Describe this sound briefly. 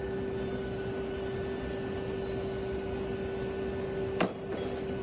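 Built-in forward airstair of a Boeing 737 MAX 8-200 deploying under its own power.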